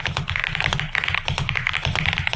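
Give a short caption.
Fast, continuous typing on an FL-Esports OG87 mechanical keyboard with pre-lubed linear switches and PE foam inside, broken by a few brief pauses. The spacebar is louder than the other keys and rattles a little, a sign of its uneven factory stabilizer lube.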